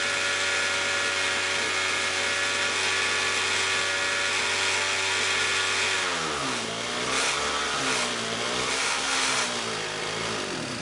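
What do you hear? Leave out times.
Small lawn mower petrol engine running steadily at high speed.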